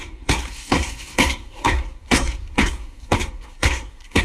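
A piece of brick banging against the rusty steel latch of a tractor trolley's tailgate, a regular series of sharp metallic strikes about two a second, ten in all, to knock the stuck latch loose.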